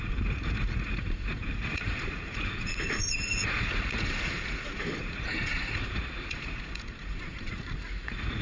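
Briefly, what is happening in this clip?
Steady rumble of wind and choppy water around a sport-fishing boat at sea.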